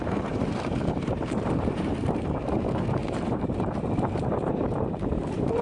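Steady rushing noise of a husky-drawn sled running downhill over snow, the runners hissing on the snow and wind buffeting the microphone.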